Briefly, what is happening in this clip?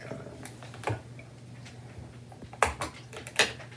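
Plastic bottles and a screw cap being handled: a few scattered clicks and knocks.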